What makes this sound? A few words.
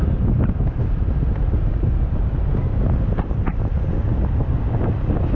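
motorcycle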